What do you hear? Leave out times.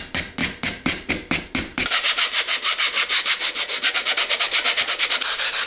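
Hand-sanding a wooden cutting board with abrasive cloth.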